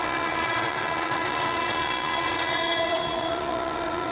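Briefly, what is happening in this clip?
Rockwell pin router running at speed, its motor and spindle giving a steady whine of several tones, while the bit cuts a plow groove into a wooden handrail easement.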